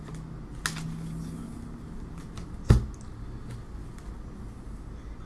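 Glossy chrome trading cards being handled and flipped through by hand: light rustling with a few sharp clicks, and one louder knock about three seconds in.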